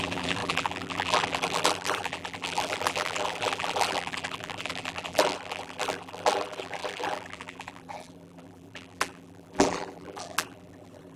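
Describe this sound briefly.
Keys of an AULA DZI SK-862 gaming keyboard being typed on.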